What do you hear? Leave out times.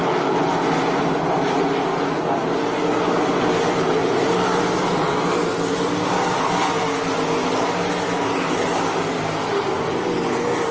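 A pack of 305 sprint cars racing on a dirt oval, their 305-cubic-inch V8 engines running loud and steady. The engine notes rise and fall slightly in pitch as the cars circle the track.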